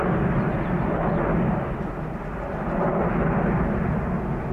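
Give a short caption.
American Airlines Boeing 787-9's twin GE GEnx-1B turbofans at take-off climb power passing overhead: a steady jet rumble with whining fan tones that slowly fall in pitch.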